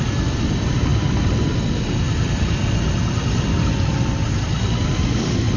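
Steady low rumble of an outboard boat engine mixed with wind on the microphone, with a faint thin whine from an electric deep-drop reel winding in line.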